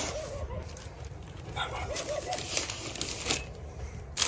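An animal whimpering in two short wavering bouts, over a steady low rumble, with rustling and a sharp rustle near the end.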